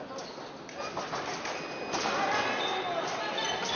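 Sharp knocks and clicks from foil fencers' feet and blades on the piste, several in quick succession, echoing in a large hall. Voices talk in the background and grow louder from about two seconds in.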